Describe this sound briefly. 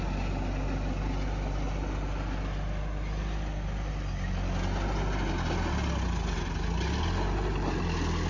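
Heavy diesel earthmoving machinery running continuously.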